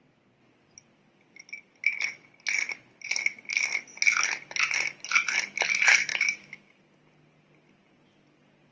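Close-miked chewing of a soft strawberry cream milk bun, wet mouth sounds at a steady rate of about two a second. They start about one and a half seconds in and stop about six and a half seconds in.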